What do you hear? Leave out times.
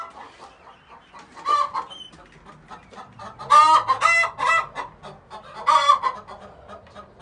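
Chickens clucking and calling loudly.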